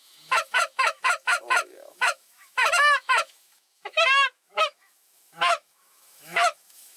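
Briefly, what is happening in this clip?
Goose honks and clucks, loud and close.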